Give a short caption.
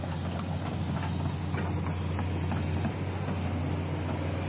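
Heavy diesel machinery running steadily, an excavator working beside a dump truck.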